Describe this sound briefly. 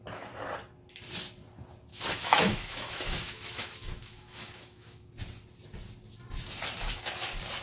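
Handling noises while unpacking a plastic toy gumball machine and its packaging.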